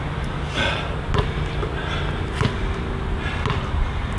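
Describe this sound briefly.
Basketball dribbled slowly on a hard outdoor court.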